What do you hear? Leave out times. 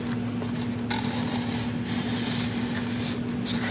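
Snap-off utility knife blade slicing through a foam wing: irregular scratching and creaking of the blade in the foam, with a few sharp clicks, over a steady low hum.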